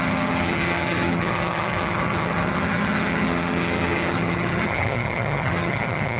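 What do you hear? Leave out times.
Race-tuned Norton Commando 750 parallel-twin engine running hard, heard from on board the motorcycle, with wind rush. Its pitch climbs and drops back several times as the bike accelerates and shifts or backs off through the corners.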